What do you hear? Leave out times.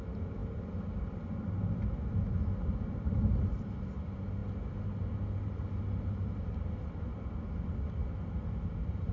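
Car driving along a road: a steady low rumble of engine and tyres.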